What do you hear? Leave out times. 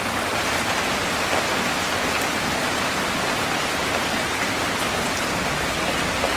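Steady heavy rain falling: an even, unbroken hiss with scattered drop taps and an occasional louder drop.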